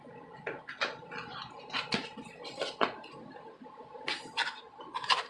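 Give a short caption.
Crinkling and light taps of a rolled paper poster being handled and unrolled: scattered short crackles with a few sharper clicks.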